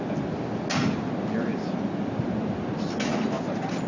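A single sharp clack about a second in, the loudest sound, over steady background noise, with a softer rustling clatter near the three-second mark.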